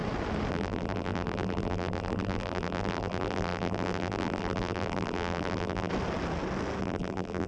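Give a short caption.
F1600 open-wheel race car's four-cylinder engine running hard at high revs, heard onboard over wind rush in the open cockpit.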